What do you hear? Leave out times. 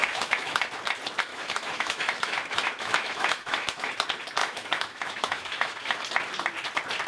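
A room of wedding guests applauding: many hands clapping steadily and unevenly.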